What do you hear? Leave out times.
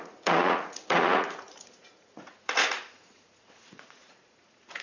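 Blade of a freshly forged torsion-bar steel kitchen knife chopped again and again into a wooden workbench edge, a test of whether the edge chips.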